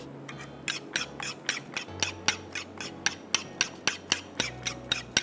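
Quick, even scraping strokes of a utensil worked against a bowl, about four a second, as ingredients are mixed.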